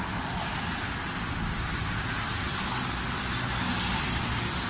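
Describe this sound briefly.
Steady low rumble of road traffic and vehicle engines, with a few faint clicks as a spoon and wooden pestle work papaya salad in a clay mortar.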